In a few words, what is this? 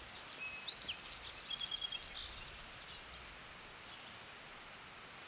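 outdoor ambience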